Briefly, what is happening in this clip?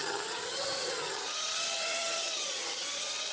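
Angle grinder fitted with an Arbortech carving disc cutting into a round of firewood, its motor whine dipping and recovering in pitch again and again as the blade bites and eases off.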